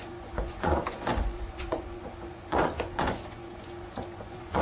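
Photographic developer sloshing in a shallow plastic darkroom tray as it is rocked to agitate a freshly exposed test print, heard as a series of short irregular swishes and knocks. A steady faint hum runs underneath.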